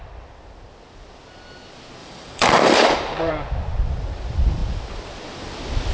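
Canik Mete MC9 9mm pistol fired twice, slow aimed shots about three and a half seconds apart.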